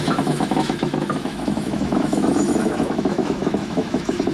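Railcar moving slowly during shunting: a steady mechanical rumble with a fast rattle, growing a little deeper about one and a half seconds in.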